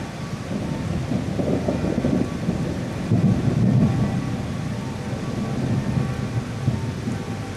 Český Krumlov, Tschechische Republik - Soundscape Atelier Egon Schiele Art Centrum (1)
Soundscape Atelier Egon Schiele Art Centrum (1), Široká 71, 38101 Český Krumlov